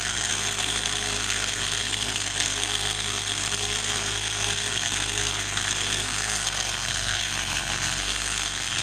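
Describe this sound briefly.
A 4.5-inch angle grinder fitted with a wool buffing pad, buffing polishing glaze into a repaired chip on a granite countertop.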